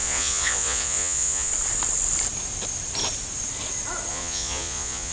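Steady high-pitched buzz of an insect chorus in summer woodland, with its highest layer dropping out about halfway through. A few faint clicks and rustles of handling sound over it.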